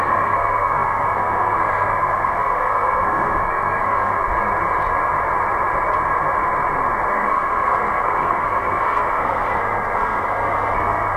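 Steady receiver hiss from an 11-metre band transceiver's speaker, tuned to 27.515 MHz on upper sideband with no voice coming through, the noise cut off above the voice range by the radio's narrow filter.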